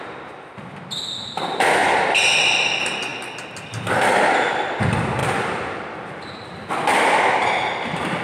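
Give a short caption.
A squash rally.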